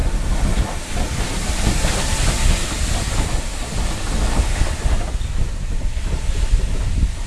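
BR Standard Class 4 tank steam locomotive 80104 moving away along the adjacent track with a loud hiss of steam that swells for a few seconds and then eases, over a steady low rumble.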